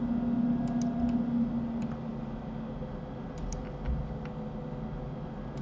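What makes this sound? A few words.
mouse and keyboard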